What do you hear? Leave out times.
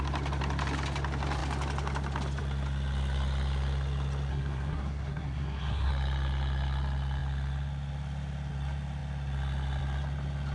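Diesel engine of a small Komatsu D20A crawler bulldozer running steadily as it pushes and grades dirt.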